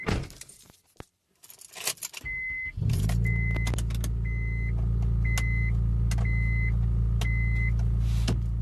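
Keys jangling and a few handling clicks, then a car engine starts about two and a half seconds in and settles into a steady idle. A high warning chime from the car beeps about once a second, six times.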